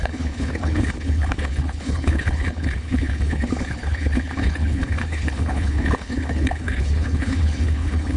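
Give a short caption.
Mountain bike riding fast down a dirt singletrack: steady wind rumble over a bike-mounted action-camera microphone, with the tyre rolling and the bike rattling over bumps in many short knocks.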